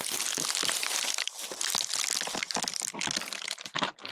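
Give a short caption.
A paper lantern and a tinsel garland being rubbed and crinkled right against a binaural microphone, making dense, irregular crackling and rustling in stretches with short pauses.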